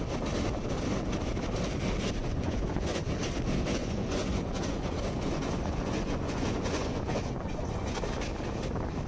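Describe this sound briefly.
A moving train heard from an open window: a steady rumble of wheels on the track.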